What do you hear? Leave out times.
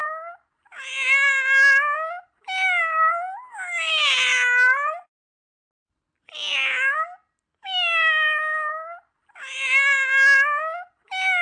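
Domestic cat meowing repeatedly.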